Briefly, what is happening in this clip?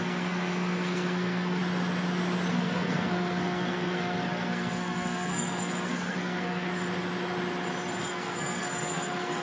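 Grain loading spout pouring grain into a hopper-bottom trailer: a steady rushing of falling grain over a constant machinery hum.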